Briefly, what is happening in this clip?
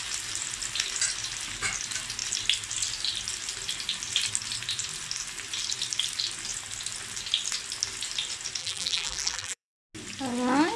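Soya nuggets sizzling and crackling as they fry in hot oil in a wok. A metal spoon stirs them, clinking and scraping on the pan a few times, one clink ringing briefly.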